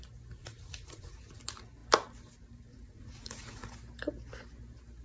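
Light rustling and handling noises, with one sharp click a little over one and a half seconds in.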